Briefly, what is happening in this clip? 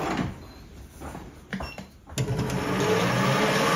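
A few light knocks.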